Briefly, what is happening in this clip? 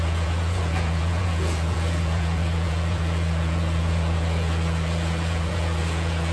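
A steady low mechanical hum over a constant hiss.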